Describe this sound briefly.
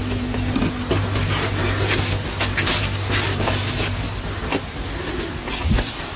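Hand work on a bare cement floor: a stiff woven fibre brush sweeping with a faint scratchy rustle, and scattered sharp knocks as stones are handled and set down.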